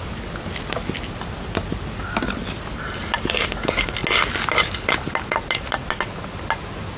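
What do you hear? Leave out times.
Crushed peanuts pattering down into a bowl of food.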